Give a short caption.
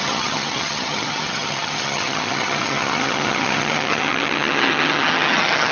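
Road traffic passing nearby.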